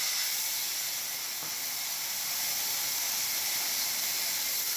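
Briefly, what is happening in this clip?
Vertical band saw ripping a long mango-wood timber lengthwise: a steady, hissing cutting noise.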